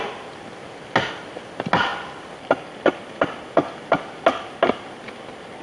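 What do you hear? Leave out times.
A hatchet chops into a freshly cut green-wood stick, shaping a mallet handle.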